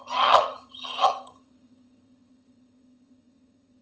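A man's voice giving a few short, breathy exclamations in the first second and a half. After that only a faint steady hum remains.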